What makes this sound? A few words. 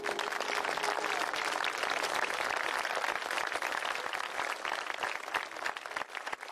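applause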